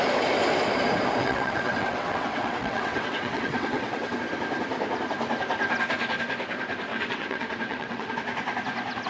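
Metre-gauge Harz steam train drawing away after its last coach has passed, wheels clacking over the rails and fading. A quick, even beat runs through the second half as the train recedes.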